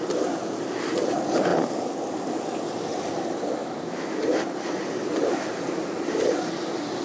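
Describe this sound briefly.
Skateboard wheels rolling over wet pavement.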